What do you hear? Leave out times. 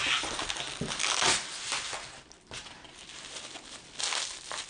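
Plastic bubble wrap crinkling and rustling as it is handled and slit open with a craft knife, with irregular sharp crackles.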